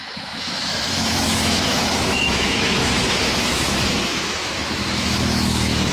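Highway traffic passing close by: a heavy goods truck's engine and tyres grow loud about half a second in, followed by cars and motorcycles. A second swell of engine and tyre noise comes near the end. A brief high tone sounds about two seconds in.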